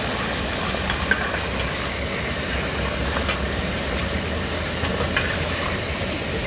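Hot cooking oil sizzling steadily in a pot of frying crab, with a few light clicks.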